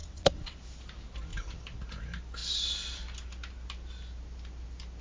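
Computer keyboard typing: faint, irregular keystrokes and clicks, with one sharp click about half a second in. A short hiss comes about halfway through.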